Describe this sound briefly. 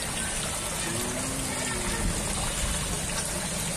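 Steady outdoor background noise with a thin high-pitched hiss, faint distant voices and a few soft clicks.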